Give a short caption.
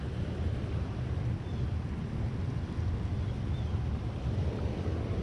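Steady rushing of water pouring over a small waterfall, a constant noise with a deep low rumble, mixed with wind buffeting the microphone.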